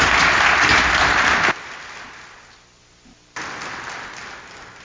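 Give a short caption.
Large audience applauding.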